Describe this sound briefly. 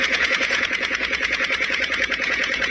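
Small electric motor of a miniature model chaff cutter running steadily with a high whine, driving its flywheel cutter as grass is fed in.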